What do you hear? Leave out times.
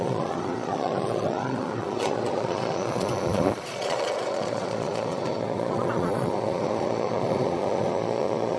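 Flatbed rollback tow truck running with a steady hum while its hydraulic bed is worked.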